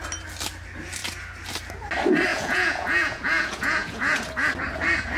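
Duck quacking in a rapid, even series, about three quacks a second, starting about two seconds in; before that, a few sharp knocks.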